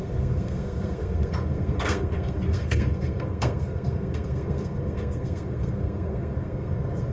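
Hydraulic elevator (a Montgomery modernized by Schumacher) heard from inside the car as it descends: a steady low hum, with one sharp knock about two and a half seconds in and a few lighter clicks around it.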